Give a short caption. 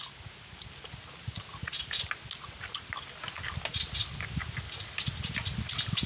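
Close-up eating sounds of a person chewing cooked snail meat.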